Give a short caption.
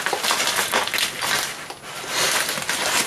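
Bubble-lined plastic mailer bag crinkling as it is cut open with scissors and pulled apart by hand: a run of sharp snips and crackles.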